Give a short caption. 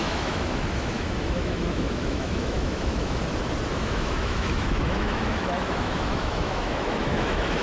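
Steady rushing of a waterfall, with wind rumbling on the microphone.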